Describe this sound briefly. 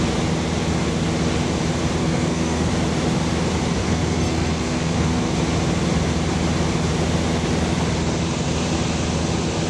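Light aircraft's piston engine and propeller running at a steady cruise, heard inside the cabin as an even hum of low tones under a loud rush of air.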